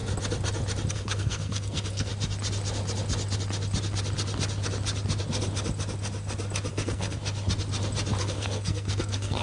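Gruyère cheese being grated on the fine side of a stainless steel hand grater: rapid, faint scraping strokes.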